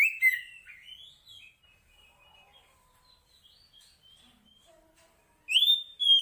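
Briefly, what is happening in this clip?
Female Oriental magpie-robin (kacer poci) calling to a male: three bursts of loud, sharp whistled phrases.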